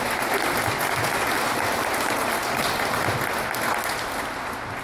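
Audience applauding. The clapping fades away near the end.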